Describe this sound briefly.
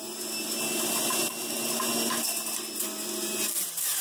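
Breville centrifugal juicer running, a loud motor whine.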